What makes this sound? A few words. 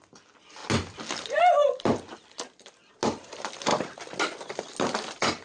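sledgehammer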